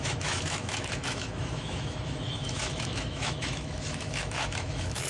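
Kitchen knife chopping spinach leaves on a wooden cutting board: a quick, irregular run of light chops. About five seconds in the chopping stops and a steady hiss takes over.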